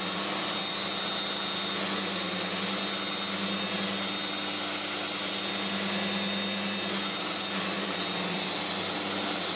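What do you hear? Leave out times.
Festool Rotex RO-125 sander running steadily in rotary disc mode, with 80-grit paper on the hard pad grinding down rough-sawn purpleheart. A dust extractor draws through the hose at full suction. Together they make a steady motor hum with a high whine over the rasp of the abrasive.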